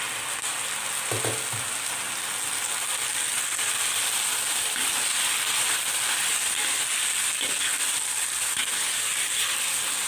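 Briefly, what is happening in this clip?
Raw chicken pieces sizzling in hot oil with ginger in a black wok, steadily frying, while a metal spatula turns them and scrapes and clicks against the pan now and then.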